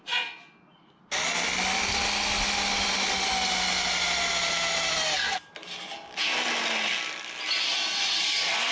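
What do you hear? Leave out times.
Corded electric drill boring into steel square tubing.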